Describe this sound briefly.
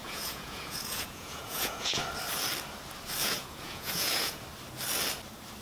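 Grooming brush raking through a Siberian husky's thick shedding coat.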